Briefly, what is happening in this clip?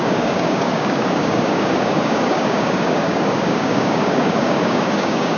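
Steady rush of flowing river water along a rocky shore.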